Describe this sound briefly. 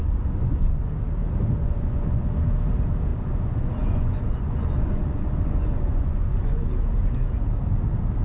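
Steady road noise inside a car cruising on a highway: a constant low rumble of tyres and engine.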